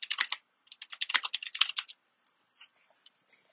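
Computer keyboard typing: two quick runs of key clicks as a short terminal command is typed, stopping about two seconds in, followed by a few faint ticks.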